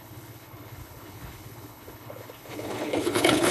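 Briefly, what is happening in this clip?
Sewing machine stitching a Japanese zipper into a dress with a zipper foot.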